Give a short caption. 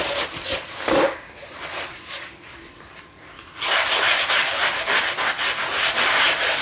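A blue shop paper towel rubbing over a stretched painting canvas in quick scratchy strokes, blending in freshly applied paint.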